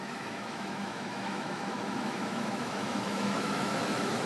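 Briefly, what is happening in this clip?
Rain with traffic going by on wet road.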